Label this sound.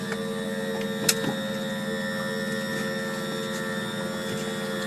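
electric motor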